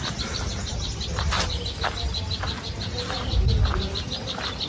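An insect chirping in a steady, rapid pulse, about six chirps a second, over a low rumble, with a brief louder low bump about three-quarters of the way through.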